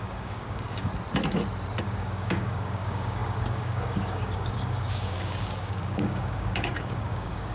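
A few light clicks and taps of metal tongs and a basting brush on a charcoal kettle grill's grate, over a steady low hum, with faint bird chirps near the end.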